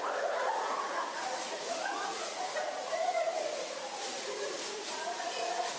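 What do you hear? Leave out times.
Plastic bags rustling and crackling as several people wave them through the air, under a group's overlapping chatter and laughter.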